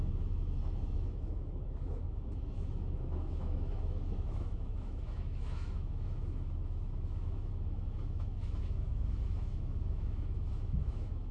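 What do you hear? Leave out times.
Volvo B8L double-decker bus with a Volvo D8K-350 diesel engine heard from inside the cabin while driving: a steady low rumble of engine and road.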